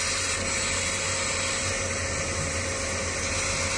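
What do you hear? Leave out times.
Laser cutter's air assist hissing steadily.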